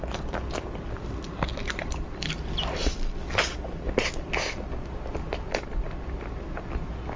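Close-miked mouth sounds of a person biting and chewing a soft mango cream crepe cake: smacks and clicks at an uneven pace.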